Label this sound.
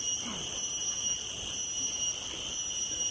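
insects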